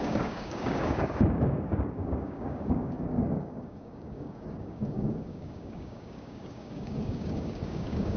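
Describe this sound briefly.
Severe thunderstorm: heavy rain pouring down with gusting wind and rumbling thunder.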